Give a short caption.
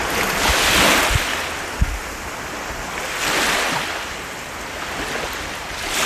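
Small waves washing up a sandy shore.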